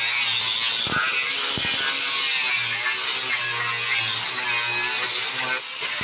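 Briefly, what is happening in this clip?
Handheld angle grinder with a sanding disc, running at speed and sanding the inside edge of a wooden frame piece. It whines steadily.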